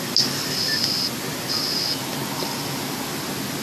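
A single sharp click about a third of a second in, followed by a faint high hiss that comes and goes; otherwise near silence.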